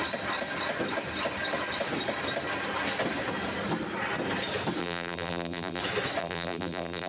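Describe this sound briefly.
Gear-driven mechanical punch press running continuously, stamping steel washers out of a steel strip in a fast, steady metallic clatter, with punched washers clinking down a metal chute.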